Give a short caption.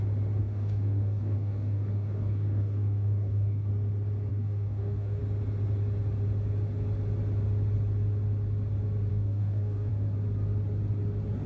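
Cabin sound of a De Havilland Dash 8-400 (Q400) turboprop during its takeoff run: a loud, steady low propeller drone with the engine noise.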